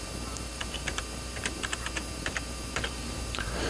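Computer keyboard keys clicking faintly and irregularly as a word is typed out, with a low steady hum underneath.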